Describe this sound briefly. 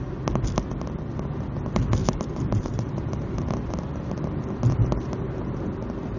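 Car driving at motorway speed, heard from inside the cabin: a steady low rumble of tyres and engine, with scattered small clicks and knocks.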